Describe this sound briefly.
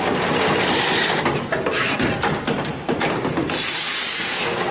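Automatic ribbon cable cut, strip and crimp machine cycling.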